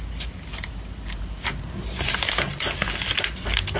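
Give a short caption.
A sheet of origami paper being folded and creased by hand into a square base: irregular crisp crinkles, rustles and sharp paper clicks as the folds are pressed flat.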